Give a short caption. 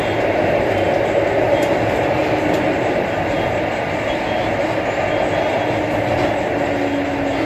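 Interior running noise of a TTC Bombardier Flexity Outlook low-floor streetcar in motion: a steady rumble of wheels on rail.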